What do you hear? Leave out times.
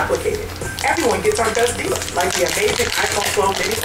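Plastic packaging crinkling and crackling.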